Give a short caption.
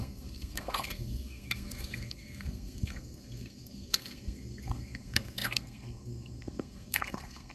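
Hands working in a shallow rock pool, picking up clams, with small water sloshes and scattered sharp clicks of the shells knocking together over a faint low rumble.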